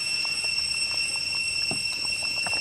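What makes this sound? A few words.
pouring water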